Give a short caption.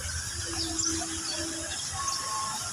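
Outdoor ambience with small birds chirping: many short, high chirps scattered through a steady low rumble.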